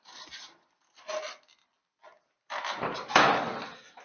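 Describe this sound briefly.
Tall latched stack of Milwaukee Packout hard-plastic tool boxes being shifted, the plastic rubbing and scraping.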